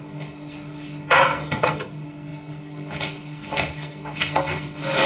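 Kitchenware being handled on a granite counter: one sharp knock about a second in, as a bowl or jug is set down, then several lighter knocks and clinks. A faint steady hum runs underneath, and a steady noise swells in near the end.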